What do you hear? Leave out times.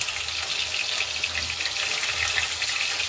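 Chopped red onions sizzling in hot oil in a nonstick kadhai: a steady frying hiss.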